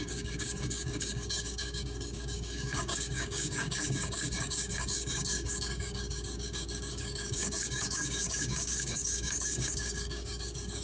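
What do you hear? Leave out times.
CPM 3V steel knife blade stroked back and forth on a Shapton Pro whetstone, a steady gritty scraping as the convex bevel of this very wear-resistant steel is worked.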